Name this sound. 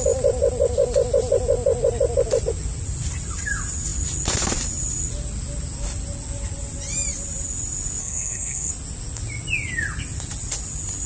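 birds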